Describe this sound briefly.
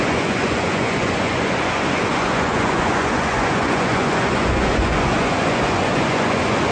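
Steady rushing of a shallow, rocky river running over rapids, heard from above.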